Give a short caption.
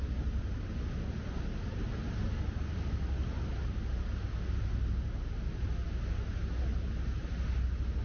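Lake passenger boat under way: a steady low engine rumble with water rushing past and wind buffeting the microphone.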